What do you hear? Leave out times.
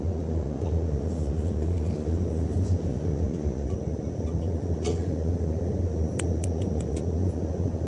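Steady low wind noise buffeting the phone's microphone.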